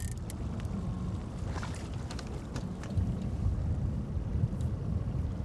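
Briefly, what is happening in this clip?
Wind rumbling and buffeting on the microphone out on the river.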